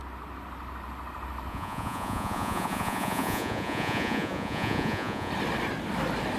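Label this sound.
train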